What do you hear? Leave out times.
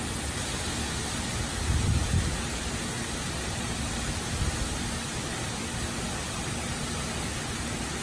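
Heavy rain falling steadily, a dense even hiss, broken by a few brief low rumbles.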